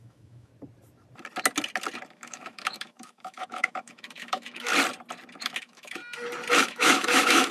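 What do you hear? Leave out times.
Domestic electric sewing machine stitching a seam around a linen pocket bag. It runs in short bursts that stop and start.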